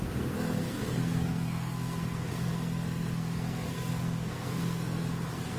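Twin outboard motors driving a boat at speed: a steady engine drone that climbs slightly in pitch in the first second and then holds, over a constant rushing hiss.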